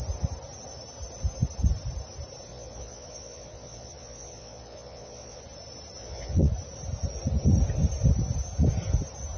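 Steady high-pitched insect chorus, with low buffeting on the microphone at the start and again from about six and a half to eight and a half seconds in.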